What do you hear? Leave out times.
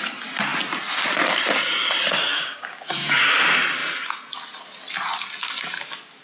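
Close-miked handling noise: papers rustling and small clicks and knocks on a wooden lectern, picked up by a headset microphone.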